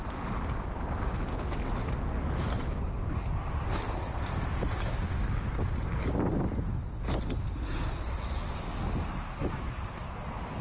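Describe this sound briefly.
Mountain bike ridden fast down a rough dirt trail, with rushing wind on the microphone, tyres on loose dirt, and frequent knocks and rattles from the bike over bumps and jump landings.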